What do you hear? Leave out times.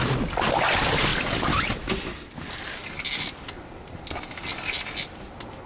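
Rustling and scraping of clothing and fishing gear.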